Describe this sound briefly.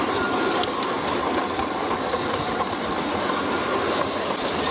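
A train running along its track: a steady rolling clatter of wheels on rails.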